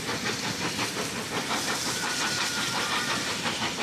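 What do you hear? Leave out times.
NSW C32-class steam locomotive 3237 passing under steam, its exhaust chuffing in a fast, even beat with steam hiss.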